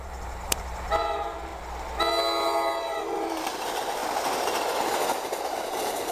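NJ Transit Atlantic City Line train's horn blowing at a grade crossing: the end of one blast, then a short blast and a longer one, its pitch dropping as the train reaches the crossing, about three seconds in. Then comes the loud, steady rush of the train passing close at speed, with wheel clickety-clack.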